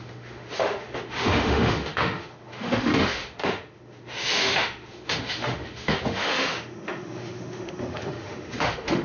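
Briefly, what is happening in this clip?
Handling noise inside a small fiberglass sailboat cabin: knocks, clunks and scraping rustles as a hand-held LED light bar and the body move against the hull and bunks.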